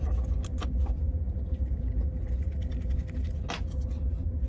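One sharp clack about three and a half seconds in as powder-coated aluminium extrusions are picked up and knock against each other, amid faint handling clicks over a low steady hum.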